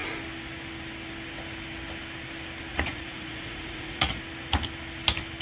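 Computer keyboard keys tapped a few times at irregular intervals, mostly in the second half, over a faint steady hum.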